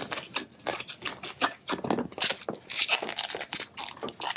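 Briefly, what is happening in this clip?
Red 160 latex balloon rubbing and squeaking in the hands as it is worked and knotted at the nozzle, a quick run of small squeaks and crackles.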